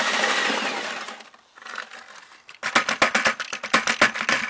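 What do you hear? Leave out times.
Handheld electric paddle-mixer drill running in a bucket of castable refractory, its motor whining steadily.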